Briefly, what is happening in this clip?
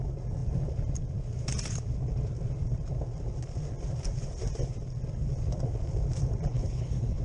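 Mountain bike riding fast over a rough dirt trail, heard from a handlebar-mounted camera: a steady, heavy rumble of wind on the microphone and tyres on the ground.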